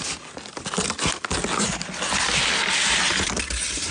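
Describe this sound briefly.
A paper grocery bag and cardboard box being handled and pulled open by hand.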